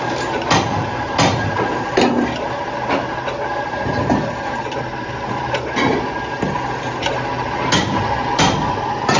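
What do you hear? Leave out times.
Workshop machinery running with a steady hum.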